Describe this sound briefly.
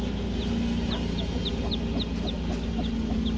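A brood of chicks peeping.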